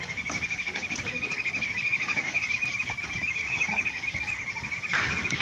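A high, rapid pulsing trill from an animal, steady at one pitch and stopping near the end.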